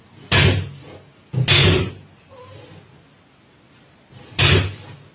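Wooden cabinet door with glass panes banging against its frame as a cat paws at it: three sharp knocks spread over the first few seconds and a fourth near the end.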